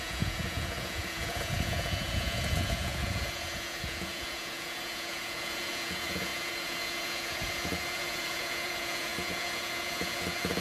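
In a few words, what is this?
hand mixer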